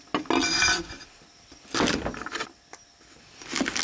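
A knife and green beans on a chopping board: a few separate knocks and a scrape as the ends are trimmed off the beans and the beans are gathered up.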